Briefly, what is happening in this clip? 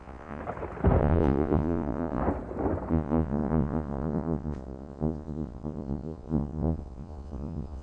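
Thunderstorm sound: rain fading in from silence.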